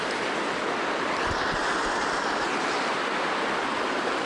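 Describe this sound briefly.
River water rushing steadily over a shallow, rippled stretch.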